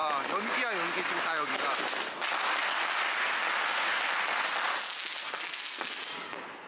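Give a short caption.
Firecrackers and small fireworks going off in quick succession, a dense, near-continuous crackle of overlapping bangs with a few short lulls, and rockets bursting overhead.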